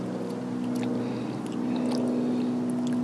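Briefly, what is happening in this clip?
A fox squirrel gnawing and chewing food held in its forepaws: scattered small crisp clicks and crunches, over a steady bed of sustained low tones.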